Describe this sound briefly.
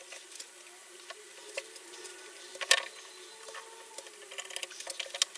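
Handling noise on a workbench: scattered clicks, taps and knocks as a cardboard box is unpacked, an air nailer is set down and small wooden blocks are moved and marked.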